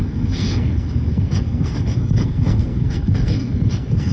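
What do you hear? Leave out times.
Pen writing on a sheet of paper: faint, irregular scratching strokes and light taps as short numbers and letters are written out.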